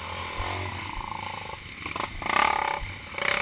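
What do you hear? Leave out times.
Dirt bike engines running, the revs rising and falling in places, over a steady low rumble. Sharp knocks and clatter come as the bikes move over the rough trail.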